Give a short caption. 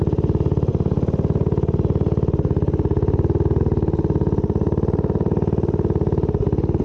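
Minibike engine running at a steady, nearly constant speed while the bike is ridden, loud and close.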